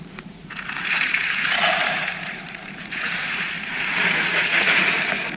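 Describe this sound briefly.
Dry food pouring out of a crinkly foil-lined meal pouch into a metal camping pot, the packet rustling.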